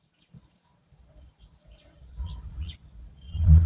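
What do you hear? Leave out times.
Small birds chirping in short repeated calls over a steady high insect buzz.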